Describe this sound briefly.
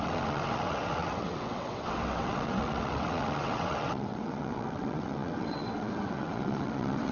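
Heavy diesel truck engines running and rolling slowly past on a rough road, with tyre and road noise. The sound changes abruptly a few times as one passing truck gives way to the next.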